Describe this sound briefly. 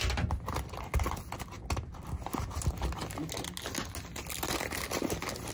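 Cardboard trading-card box being torn open by hand.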